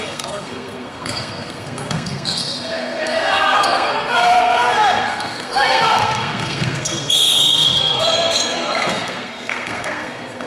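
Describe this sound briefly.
Basketball play on a hardwood gym floor: a ball bouncing and sneakers squeaking, echoing in a large hall, with players' voices shouting.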